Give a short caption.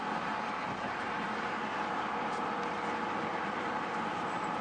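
Steady road and engine drone inside a pickup truck's cabin as it drives on a concrete highway towing a travel trailer.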